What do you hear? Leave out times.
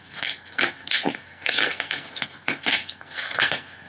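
Hands rummaging and handling small items and papers.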